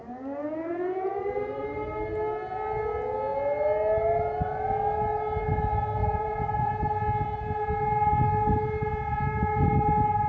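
Civil-defence sirens, E57 motor sirens among them, winding up one after another during the town's quarterly siren test, each rising in pitch and settling into a steady howl. Near the end one of them starts to fall in pitch.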